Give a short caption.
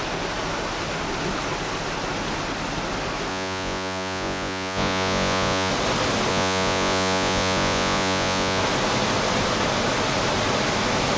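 Steady rush of water inside an old stone water mill, with no separate events.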